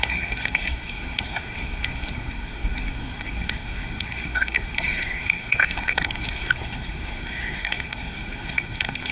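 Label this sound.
water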